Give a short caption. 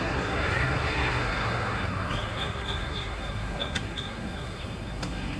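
Steady outdoor background noise.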